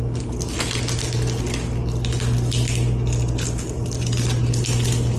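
Plastic sleeve of a frozen ice pop crinkling and crackling as it is handled, a scatter of small irregular clicks, over a steady low hum.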